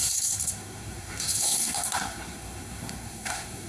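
Small plastic beads pouring out with a rattling hiss that fades within the first second, then a few light plastic clicks and taps as the containers are handled.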